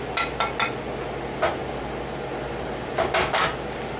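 A spoon clinking against a saucepan and a ceramic bowl as rice is scooped out and served. There are about seven sharp, briefly ringing knocks: three quick ones at the start, one about one and a half seconds in, and three close together past three seconds.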